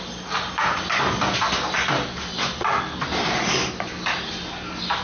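A handful of irregular sharp knocks and scuffing rustles over a faint low steady hum.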